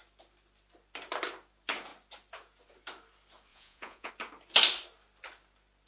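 Table football in play: the ball struck by the figures on the rods and knocking around the table, in a quick irregular run of sharp knocks and clicks, the loudest a hard hit about four and a half seconds in.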